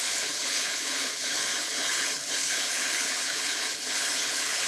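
Plasma cutter torch cutting through steel plate: a loud, steady hiss of the arc and air stream, with slight dips in level.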